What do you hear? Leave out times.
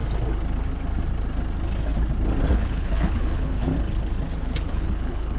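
Steady low rumble aboard a small fishing boat at sea, with a few sharp clicks.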